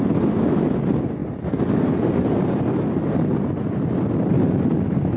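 Wind buffeting the camera's microphone: a loud, low, rushing rumble that swells and eases in gusts.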